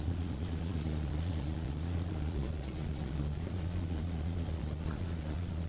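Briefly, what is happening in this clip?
Swamp buggy's engine running steadily while under way, with wind buffeting the microphone.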